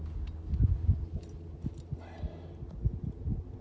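Low, steady wind rumble on the microphone, with a few light knocks and scrapes from a metal hammock stand being worked down into soft sand. The loudest knock comes about a second in.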